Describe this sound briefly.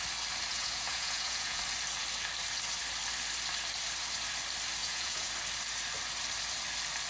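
Sliced onions and ginger cubes sizzling steadily as they fry in oil in a steel saucepan.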